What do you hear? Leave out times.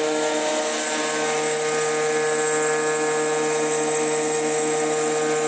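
WOLF AD 510S combination jointer/thickness planer running idle, a steady drone made of several held tones from its motor and spinning cutterblock.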